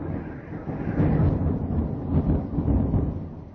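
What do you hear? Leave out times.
Thunder rolling.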